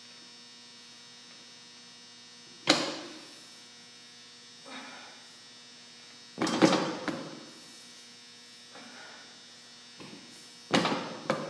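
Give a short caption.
Loaded barbell set down on the floor over and over during deadlift reps.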